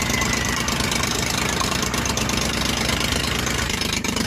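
Mahindra diesel tractor engine running steadily under heavy load, pulling against another tractor in a tug-of-war. The engine note shifts slightly near the end.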